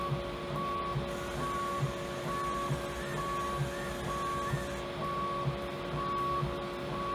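Wisepro auto-refill filament buffer's low-powered feed motor running against snagged filament held by an AMS Saver snag cutter: a steady mechanical whine with a higher tone pulsing on and off about once a second and soft low pulses about twice a second. The motor is too weak to pull the filament through the snag cutter.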